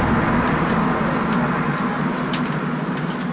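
A few faint, scattered clicks from a dirt bike fork's top cap being threaded by hand back onto the fork tube, pressed down against the fork spring. Under them, a steady rush fades away.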